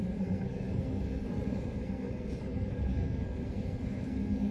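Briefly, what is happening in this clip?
Passenger train carriage running, heard through an open window vent.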